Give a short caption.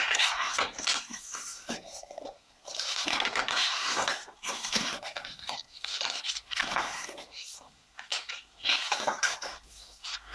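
Pages of a book being turned by hand.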